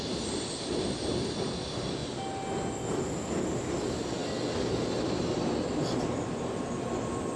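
N700-series Shinkansen bullet train pulling into the platform and slowing as its cars glide past, a steady rushing hum of the train running by, with a faint whine partway through.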